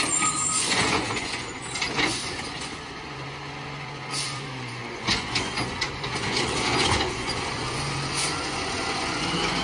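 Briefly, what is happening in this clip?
Peterbilt 320 garbage truck with an Amrep automated side-loader, its compressed-natural-gas engine rising and falling in pitch several times as it works the hydraulic arm that grabs, lifts and dumps a cart. Several sharp knocks come from the cart and the arm, along with hisses from the air brakes as the truck stops and moves on.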